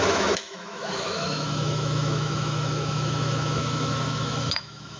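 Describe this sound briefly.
Vertical knee milling machine running.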